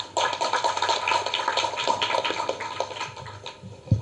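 Audience applauding, a dense patter of clapping that dies away near the end.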